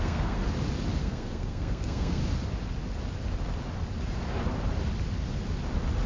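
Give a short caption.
Volcanic eruption: lava fountaining and spattering in a crater.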